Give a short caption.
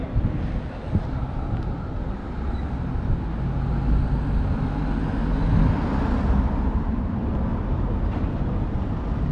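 Town street ambience: traffic on the seafront road.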